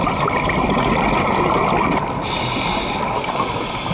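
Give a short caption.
Underwater scuba sounds: a diver breathing through a regulator, with a short hiss on the in-breath and long stretches of bubbling gurgle as exhaled air escapes.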